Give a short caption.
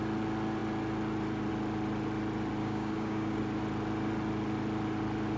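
Craftsman push mower's single-cylinder engine running steadily at a governed speed of about 3,200 rpm, faster than the roughly 3,000 wanted. Bending the governor spring tab makes no change in the speed, because a bent tab on the throttle arm is catching on the carburetor.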